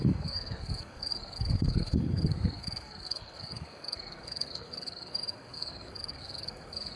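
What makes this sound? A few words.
insect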